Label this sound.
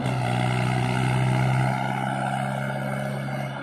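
tractor engine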